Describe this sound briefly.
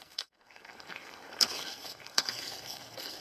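Thick prawn curry gravy boiling in a metal kadai, a steady bubbling hiss with sharp pops of bursting bubbles.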